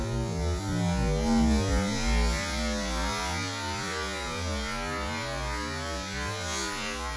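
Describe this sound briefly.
A steady low hum with a wavering, garbled tone.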